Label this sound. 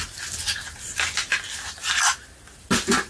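packaging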